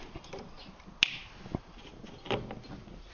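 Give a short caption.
Scattered sharp clicks and knocks with rubbing: a bike computer being handled at its handlebar mount on a road bike, along with camera handling noise. The loudest click.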